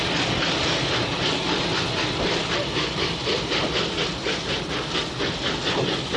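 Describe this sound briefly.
Railway train running.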